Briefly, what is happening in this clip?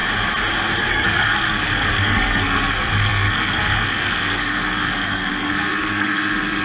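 Ski-Doo snowmobile engine running steadily at speed, mixed with wind rush over a helmet-mounted microphone.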